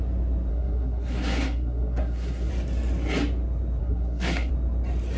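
Puppy nosing and biting into snow: three short scraping crunches spread over a few seconds, over a steady low rumble.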